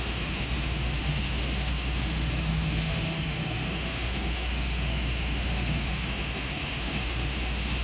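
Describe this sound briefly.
Two-torch CNC wire-fed arc welding machine welding oil ports onto hydraulic cylinders: a steady arc hiss with the machine running.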